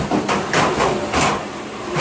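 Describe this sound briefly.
Clattering and sharp knocks of metal and dishware in a commercial dish room, over a constant noisy background.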